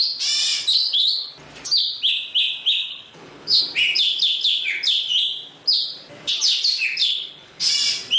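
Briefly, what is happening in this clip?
Golden-fronted leafbird (thanh tước) singing to call its flock.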